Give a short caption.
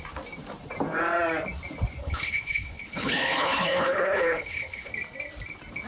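Sheep bleating, about ten separate calls from several animals, one held longer than the rest, as the flock crowds the hay rack at feeding time.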